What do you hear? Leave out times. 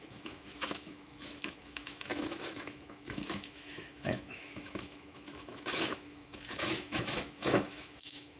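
Knife slitting packing tape and cardboard on a heavily taped box, with tape and flaps being torn.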